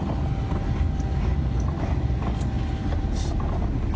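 Inside the cab of a moving large vehicle: a steady low rumble of engine and road noise, with a faint steady whine above it and a few light clicks.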